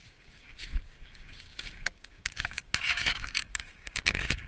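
Footsteps crunching and scraping through dry fallen leaves, an irregular run of crackling steps with brush rustling against clothing.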